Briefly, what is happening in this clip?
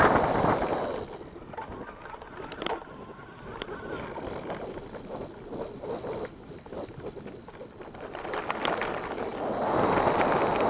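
Wind rushing over the camera microphone as a mountain bike rolls fast down a dirt forest track, with rattles and knocks from the bike over bumps.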